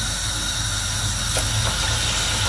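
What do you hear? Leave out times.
Hot oil in a deep pan sizzling faintly as battered chicken pakodi is dropped in to deep-fry, with a low steady hum underneath.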